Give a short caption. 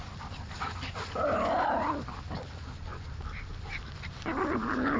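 German Shepherd dogs playing and giving rough vocal noises in four bouts.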